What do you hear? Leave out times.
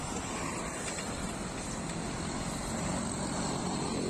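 Road traffic on a busy street: cars driving past one after another, each swelling and fading, over a steady low rumble of wind on the microphone from riding a bicycle.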